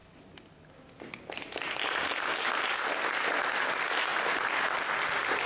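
Audience applauding: a few scattered claps at first, swelling into full applause about two seconds in, then dying away at the end.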